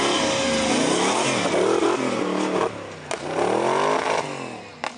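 Off-road race vehicle's engine revving hard over rough dirt, its pitch repeatedly rising and falling as the driver works the throttle. It fades near the end, with a couple of sharp knocks.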